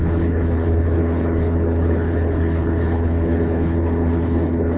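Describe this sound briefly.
An engine running steadily at constant speed.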